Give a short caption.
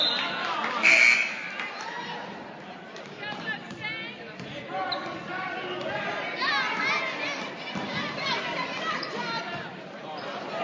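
Basketball being dribbled on a hardwood gym floor amid indistinct shouting voices from players and spectators, echoing in the gym.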